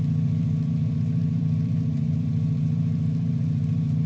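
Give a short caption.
Simulated diesel locomotive engine sound from a SoundTraxx SurroundTraxx system, played through computer speakers with a subwoofer, running steadily.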